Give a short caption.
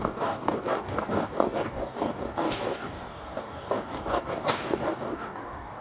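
The saw teeth on the back of a Gerber machete cutting into a wooden board in quick, rough back-and-forth strokes.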